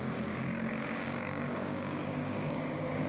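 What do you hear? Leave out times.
A pack of racing go-kart engines running together in a steady, continuous drone as the karts circle the dirt oval.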